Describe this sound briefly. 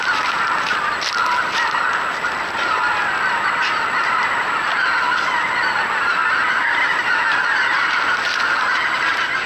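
A large flock of geese honking continuously, many birds calling over one another in a dense, unbroken din.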